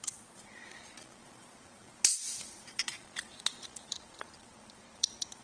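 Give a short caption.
Aluminium soda can being opened by its pull tab: small clicks and taps on the tab.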